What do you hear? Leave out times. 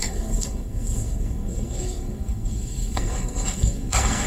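Flour mixture being mixed by hand in a stainless steel bowl.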